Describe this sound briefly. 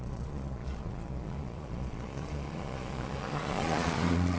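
A car driving on city streets, heard from inside the cabin.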